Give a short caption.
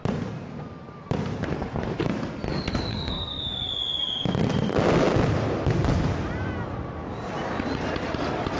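Large aerial fireworks display by Pirotecnia Hermanos Ferrández.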